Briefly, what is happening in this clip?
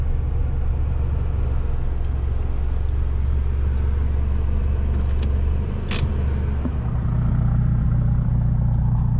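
A four-wheel-drive ute's engine and tyres heard from inside the cabin, driving steadily along a soft sand track.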